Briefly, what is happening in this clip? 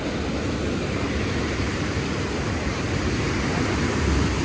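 Steady rush of a close waterfall, with wind rumbling on the microphone.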